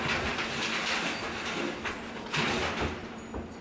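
Plasma-cutter dust pan tipped on its chains, dumping fine plasma dust and steel slag onto the floor in a rushing, rattling pour. Two loud crashes stand out, one as the pour starts and one about two and a half seconds in.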